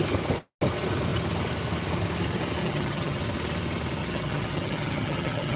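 Yamaha vehicle driving along, its running and road noise mixed with wind noise on the microphone. The sound cuts out completely for a moment about half a second in.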